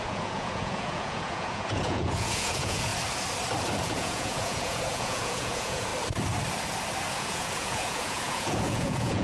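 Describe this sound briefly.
Heavy machinery running steadily.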